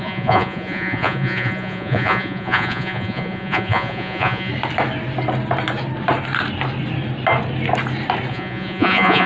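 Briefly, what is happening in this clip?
A spoon stirring a thick yogurt-and-spice marinade in a glass bowl: irregular clinks and scrapes of the spoon against the glass, sometimes several in quick succession, over a steady low hum.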